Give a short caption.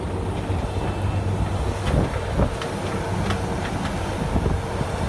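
Skid steer loader's engine running steadily as the machine drives the course, with a few knocks and wind on the microphone.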